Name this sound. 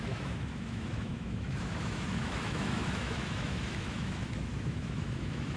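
waves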